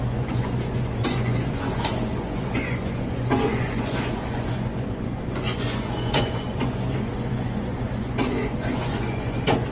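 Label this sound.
cooking pan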